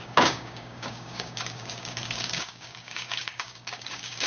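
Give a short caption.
2011-12 Panini Contenders hockey cards being handled: slid and flicked one by one through a stack, with irregular snaps, clicks and rustles of card stock in spells broken by quieter pauses. A steady low hum runs underneath.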